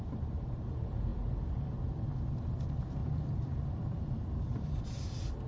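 Car driving along a street, heard from inside the cabin: a steady low rumble of engine and tyres, with a short hiss about five seconds in.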